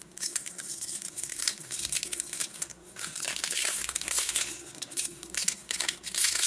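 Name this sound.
packaging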